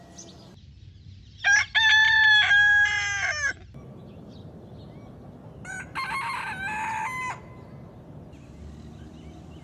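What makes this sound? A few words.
rooster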